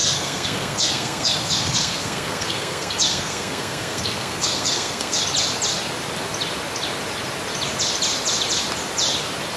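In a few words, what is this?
chirping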